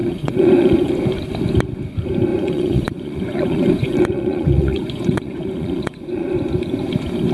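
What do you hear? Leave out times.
Underwater water noise heard through a camera's waterproof housing.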